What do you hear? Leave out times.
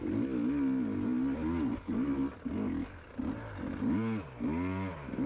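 Off-road motorcycle engine revving up and down again and again, the throttle opened and closed in quick bursts, loud throughout.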